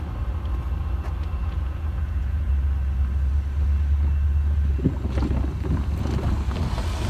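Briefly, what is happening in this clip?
Low rumble of a train pulling away from a grade crossing.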